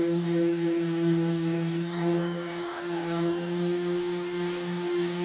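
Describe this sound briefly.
Milwaukee random orbital sander running at full speed as it sands a bare wooden stool seat, giving a steady hum.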